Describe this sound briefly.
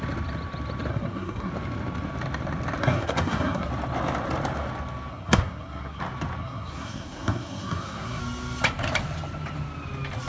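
Engine of a CNG rear-load garbage truck (MRU/Ez-Pack Goliath body) running. Its pitch dips.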